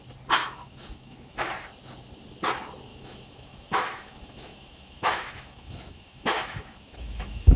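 A man's short, sharp exhalations while shadowboxing, one breath pushed out with each punch, six of them at roughly one-second intervals. A low thump comes near the end.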